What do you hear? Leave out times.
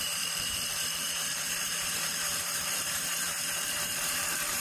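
Automatic wood-turning lathe cutting a spinning wood blank to shape, a steady loud hiss of wood being shaved over a high whine from the machine.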